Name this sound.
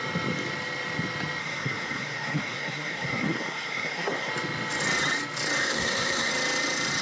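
wood lathe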